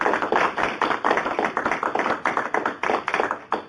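Audience applauding, dense hand-clapping that dies away just before the end.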